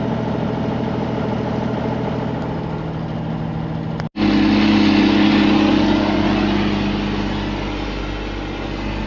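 Truck engine running steadily, heard from inside the cab. About four seconds in, a sudden cut to louder machinery: a tractor engine and a John Deere self-propelled forage harvester chopping corn and blowing it into a truck, a steady hum with a rushing noise over it.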